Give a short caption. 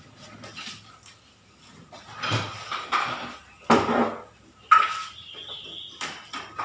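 Irregular clicks, knocks and scraping from hand tools worked on a road-sign panel while reflective sticker lettering is laid and trimmed.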